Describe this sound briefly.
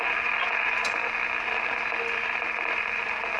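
Radio static between broadcasts: a steady hiss under a low steady hum, dotted with scattered crackles and clicks.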